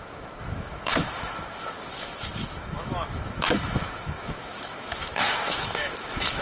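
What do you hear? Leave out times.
Paintballs from a pump paintball marker smacking into a perforated board just beside the microphone.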